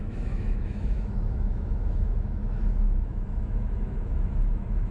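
Steady low rumble of a Jeep driving along the road: engine and tyre noise heard from inside the moving vehicle.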